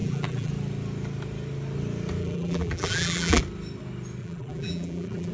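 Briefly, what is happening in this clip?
Electric screwdriver turning screws in a TV's power-supply board.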